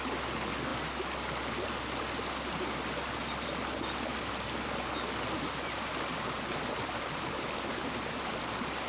Soundscapes > Nature
20250519 12h46 Albi - Lechappee vert - Concrete cubes (near cemetery level)
Subject : Date : 2025 05/May 19 around 13h Location : Albi 81000 Tarn Occitanie France Weather : Hardware : Zoom H2n on a "gooseneck/clamp" combo for action cams. Processing : Trim and normalised.